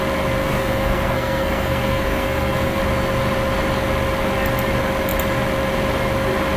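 Steady background hiss and low hum with a constant mid-pitched tone, the electrical and room noise of a computer recording setup. A couple of faint clicks come about four and a half seconds in.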